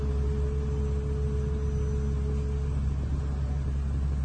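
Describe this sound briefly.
Hitachi Zaxis 470H excavator's diesel engine running steadily under load through a dig-and-load cycle.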